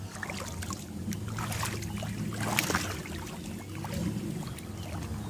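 Hands sloshing and splashing in shallow muddy water as several people grope for crabs, with irregular small splashes and drips.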